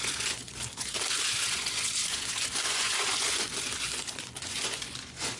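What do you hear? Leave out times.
Foil wrappers of baseball card packs crinkling and tearing as packs are ripped open and handled, in irregular clusters of crackle with short lulls.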